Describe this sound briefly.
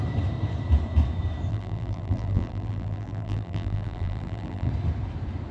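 Bozankaya low-floor electric tram approaching and passing close by.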